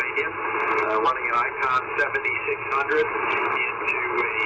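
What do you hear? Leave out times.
A distant station's single-sideband voice received on 40 metres through the Yaesu FT-710 transceiver's speaker, thin and narrow-band, buried in steady hiss with frequent crackling clicks.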